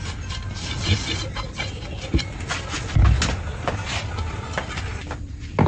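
Soft rubbing with light clicks as a cast iron grill pan is wiped over with oil, broken by a single heavy thump about halfway through. Near the end comes one knock, a glass bowl set down on a wooden tray.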